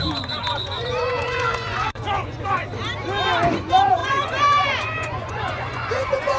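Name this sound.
crowd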